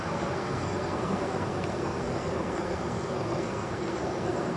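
Steady outdoor background noise with faint insects chirping, heard over camcorder hiss.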